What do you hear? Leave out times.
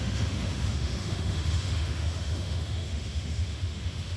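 Loaded CSX coal hopper cars rolling past at close range: a steady, heavy low rumble of steel wheels on the rails.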